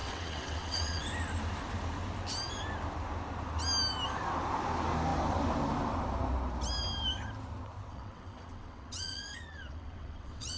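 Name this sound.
kitten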